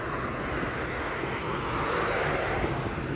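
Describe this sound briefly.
A vehicle going by.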